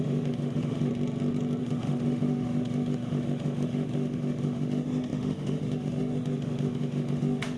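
Portable fire pump's engine running steadily at idle, a constant even hum with a low pitch. A single sharp crack cuts through it about seven and a half seconds in.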